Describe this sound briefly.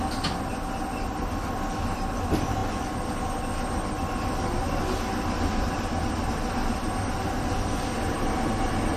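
Sanyo 3050 series electric train running, heard from inside the cab.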